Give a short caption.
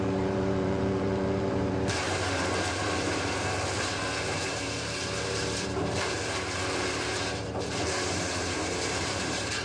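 Tractor engine running steadily, powering a Ceccato Tritone Maxi chipper through its PTO shaft.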